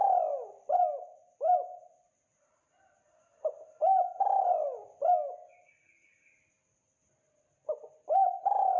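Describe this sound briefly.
Spotted dove (tekukur) cooing.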